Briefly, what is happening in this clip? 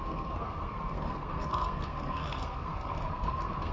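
Road bicycle rolling along asphalt, its tyre and road noise mixed with wind rushing over a bike-mounted action camera's microphone.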